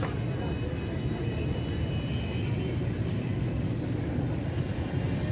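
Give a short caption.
Steady low rumble of busy street noise.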